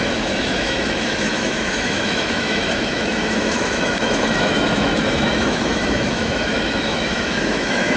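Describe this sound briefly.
Freight train cars loaded with containers rolling steadily past at close range, giving a continuous rumble and clatter of steel wheels on rail. Over it runs a steady, high-pitched squeal from the wheels.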